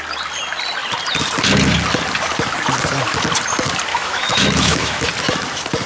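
Several basketballs bouncing on an outdoor court, a rapid, irregular patter of thuds, with two louder thuds about one and a half seconds in and near five seconds in.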